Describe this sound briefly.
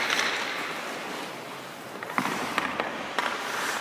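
Hockey skate blades scraping and carving across rink ice in hard pushes and stops, with scattered sharp knocks of sticks, pucks and goalie pads.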